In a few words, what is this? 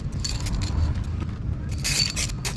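spray can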